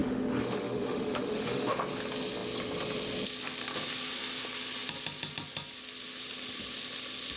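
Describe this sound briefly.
Diced onion, carrot and celery sizzling in butter in a hot saucepan and being stirred: the sweating of a mirepoix.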